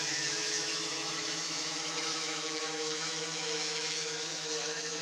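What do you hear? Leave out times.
Fixed-wing VTOL drone with four lift rotors flying overhead: a steady propeller buzz with several held tones, slowly fading as it moves away.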